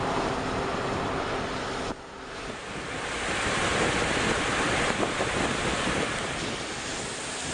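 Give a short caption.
Noise inside a vehicle driving on a wet road: steady engine hum with tyre and wind noise.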